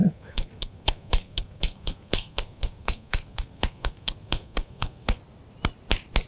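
An open palm slaps quickly along the inside of the forearm in tuina-style self-massage, about four slaps a second, with a short break a little past the middle.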